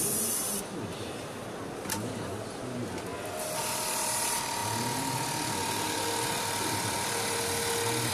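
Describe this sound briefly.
Hikari HMS1310 computerized pattern sewing machine sewing a programmed stitch pattern.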